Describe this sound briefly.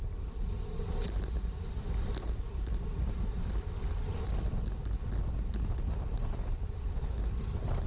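Road bicycle ridden at race speed, heard through a GoPro: a steady rumble of wind on the microphone and tyre noise.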